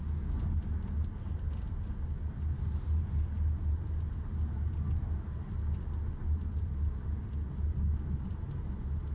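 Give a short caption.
Car driving at highway speed, heard from inside the cabin: steady, low road and tyre noise with engine hum.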